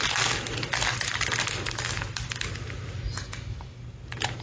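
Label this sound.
plastic bag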